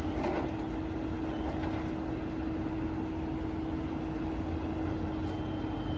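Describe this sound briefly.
Flatbed tow truck running steadily with a constant whine.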